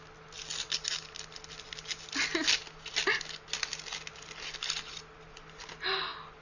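Wrapping crinkling and tearing in short bursts as a small packet is pulled open by hand, over a steady low hum.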